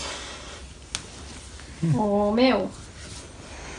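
A person's short wordless vocal sound, about two seconds in, that rises and then falls in pitch. It comes after a soft hiss of breath or rustling and a single click.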